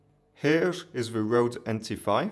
Sound effects > Other
I just got some Rode NT5-o capsules to record impulse reponses. Here I'm comparing the NT5-O to my previous omni microphone, the Superlux ECM-999 measurement microphone. I had found the Superlux to be too noisy, to adequately hear the reverb of a place until the end. I'm exaggerating there to normalise the sounds after 0.5s, but you can hear the NT5 can clearly recover some reverb while the Supelux is lost in noise. Gear Tascam FR-AV2 Rode NT5 with NT45-o capsule, superlux ecm-999. Both had a foam wind-cover on. Balloon popped 1m under the microphones. Commentary on a Mac book air m2 microphone. Indoors in a 490cm L x 300 W x 270cm H room.